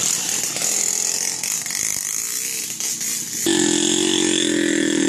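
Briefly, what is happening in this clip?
Small motorbike engine running on a rough dirt track, its pitch rising and falling over and over as the throttle is worked.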